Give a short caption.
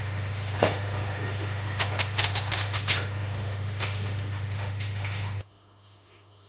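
Bottle gourd being peeled and cut on a boti, a curved floor-mounted blade: short scraping and slicing strokes at irregular intervals.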